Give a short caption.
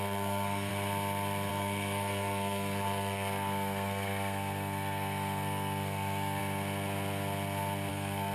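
DA-100 twin-cylinder two-stroke gasoline engine of a 40% scale Super Cub RC float plane, heard close up from on board, running steadily at high throttle during the climb after a water takeoff.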